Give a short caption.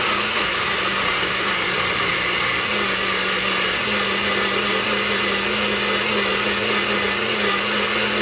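NutriBullet personal blender running at full speed, puréeing chunks of roasted butternut squash and red pepper with sour cream and almond milk into a smooth sauce.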